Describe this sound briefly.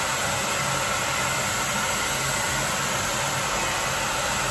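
Handheld hair dryer running steadily, blowing air onto a wet dog's coat, a constant rush of air over a low motor hum.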